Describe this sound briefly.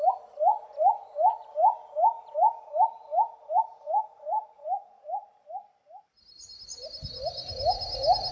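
Little cuckoo-dove calling.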